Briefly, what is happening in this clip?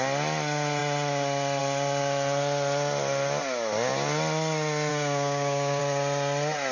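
Stihl MS 382 two-stroke chainsaw ripping lengthwise along a log, running at high revs under load. Its pitch dips and recovers several times.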